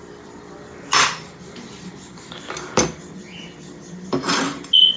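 Sharp metal knocks and clinks as parts of a disassembled Benjamin Ironhide air rifle are handled on a stone countertop. The loudest knock comes about a second in and another near three seconds, then some rubbing, and a last clink with a brief high ring near the end.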